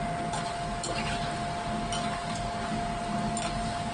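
Chicken wings simmering in sauce in a frying pan: faint, irregular small pops and ticks of bubbling, over a steady faint hum.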